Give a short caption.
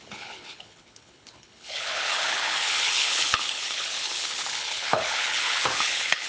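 Small meatballs and onions sizzling as they fry in oil in a pan, with a wooden spoon stirring and knocking against the pan.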